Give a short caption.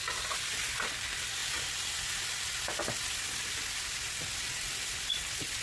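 Bone-in beef steak searing in hot olive oil in a nonstick frying pan: a steady sizzle.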